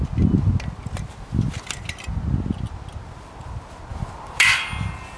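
Bow saw handled at a snow-covered log: a few dull knocks, then one sharp metallic clang with a short ring about four and a half seconds in, the steel saw being struck.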